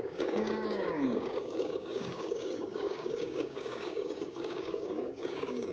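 Cow being milked by hand: milk squirts into a plastic bucket in a steady rhythm. A low cow call rises and falls in pitch about a second in, and a fainter one comes near the end.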